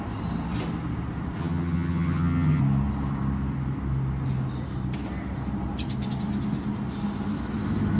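A low, steady mechanical drone like a nearby engine, with a few short, high sparrow chirps over it, including a quick run of them about six seconds in.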